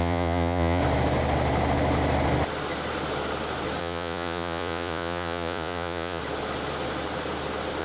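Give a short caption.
Gleaner M2 combine running steadily while it harvests corn: engine and machinery noise with a faint steady whine.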